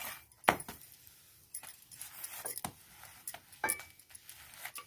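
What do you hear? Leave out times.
Metal spatula scraping and tapping on an iron tawa as rotis are turned and pressed, with scattered clinks of metal pots and utensils.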